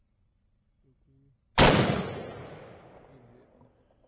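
A single gunshot about two seconds in, very loud, its echo dying away over about a second.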